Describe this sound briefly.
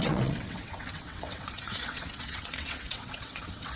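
Eggs frying in silicone egg rings on a hot Blackstone flat-top griddle greased with bacon fat.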